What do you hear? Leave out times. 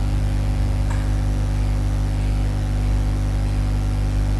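Steady hiss with a low electrical hum underneath: the recording's background noise.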